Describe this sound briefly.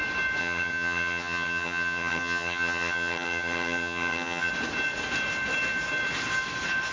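Freight train boxcars rolling past on the rails with a steady rumble and clickety-clack of wheels over the track. A grade-crossing warning bell rings steadily over it, holding the same high tones throughout.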